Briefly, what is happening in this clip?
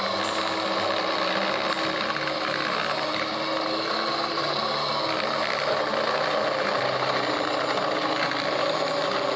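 Electric hand mixer running steadily at its highest speed, its beaters whirring through a thin egg-and-sugar batter in a plastic bowl.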